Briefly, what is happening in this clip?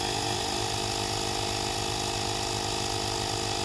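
Joytutus portable tire inflator's compressor running as it pumps up a car tire.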